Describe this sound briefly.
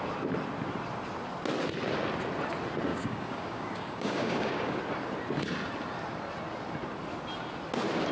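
Aerial firework shells bursting in a display.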